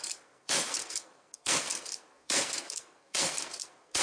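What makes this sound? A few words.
shotgun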